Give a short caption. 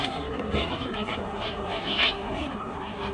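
Caged white and zebra finches chirping: many short calls overlapping, never loud.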